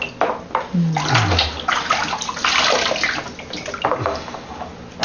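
Bathwater splashing and sloshing in a bathtub as a toddler is scrubbed with a washcloth, in irregular small splashes. About half a second in there is a short low sound that falls in pitch.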